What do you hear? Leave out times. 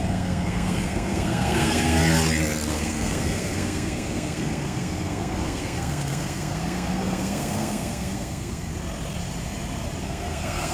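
Road traffic at a busy city street: cars and motorcycles driving past with their engines running.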